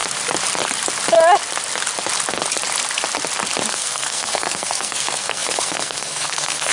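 Steady rain falling on the pond and on the umbrella overhead, many close, crisp drop taps over a hiss. A brief wavering tone sounds once about a second in.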